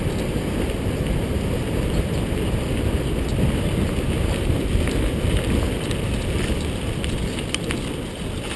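Wind buffeting a helmet-mounted camera's microphone as a mountain bike rides down a gravel track, with the tyres rumbling over the gravel. The rush of noise eases in the last couple of seconds, with a few small clicks.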